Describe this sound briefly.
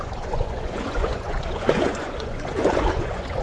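Wind buffeting the microphone in a steady low rumble, with choppy lake water lapping at the shore.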